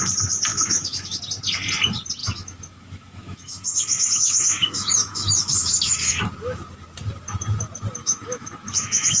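Small songbird singing in three bouts of rapid, high-pitched chirping trills.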